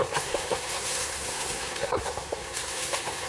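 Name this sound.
goose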